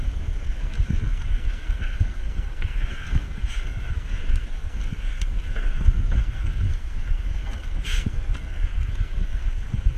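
Bicycle riding over a snow-covered path, heard through a body-mounted camera: a steady low rumble of wind and jolts on the microphone, with light clicks and rattles from the bike over the snow. One sharper click comes about seven and a half seconds in.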